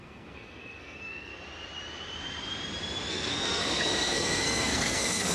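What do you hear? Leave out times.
Jet roar of a DC-10 air tanker's three turbofan engines passing low overhead.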